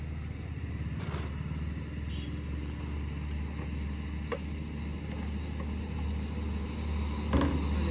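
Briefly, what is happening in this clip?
A BharatBenz BS6 truck's diesel engine runs with a steady low hum.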